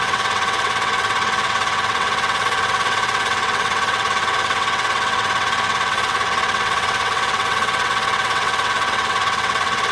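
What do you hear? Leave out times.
A steady mechanical drone with several held tones over a hiss, unchanging in level throughout.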